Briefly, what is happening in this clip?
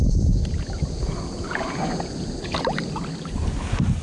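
Short sharp knocks and clicks with water sounds around a fishing kayak, during the fight with a hooked flathead.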